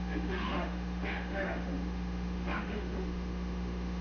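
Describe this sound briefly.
Loud, steady electrical mains hum on the recording, with faint, indistinct voices rising over it a few times.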